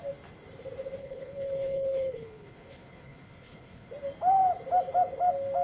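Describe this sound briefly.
Zebra dove (perkutut Bangkok) cooing: four songs, each a quick run of staccato notes ending on a longer note, with lower drawn-out coos between the songs.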